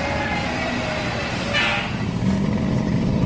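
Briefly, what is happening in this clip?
Street traffic as a school bus drives past.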